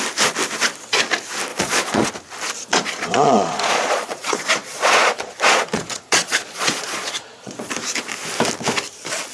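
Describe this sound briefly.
Foam packing blocks rubbing and squeaking against a cardboard box as they are pulled out by hand, with cardboard scraping and knocking in irregular bursts.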